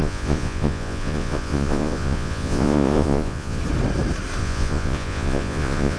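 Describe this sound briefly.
Wind rushing over the microphone with a KTM 1090 Adventure motorcycle's V-twin engine running underneath, riding a rough dirt track, with frequent short knocks from the bumps.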